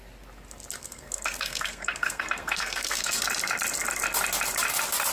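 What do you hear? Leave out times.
Glass marbles rolling along a carved wooden wave track, clicking against each other and clattering as they drop into a toy truck's basket.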